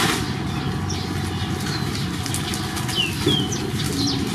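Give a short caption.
Small birds chirping now and then.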